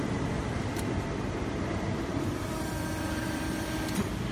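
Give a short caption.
Steady machine hum of a powered-up CNC hydraulic press brake.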